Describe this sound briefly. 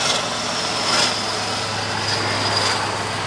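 Scania R500 V8 truck engine running from inside the cab, its revs rising and falling a few times.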